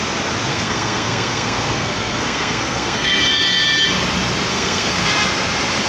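Steady wash of city traffic noise, with a vehicle horn sounding for just under a second about halfway through and a fainter short toot about two seconds later.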